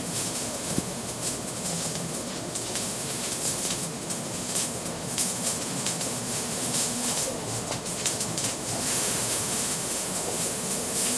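Haemul pajeon (Korean seafood and spring onion pancake) frying in oil in a pan over low heat: a steady sizzle with fine crackles.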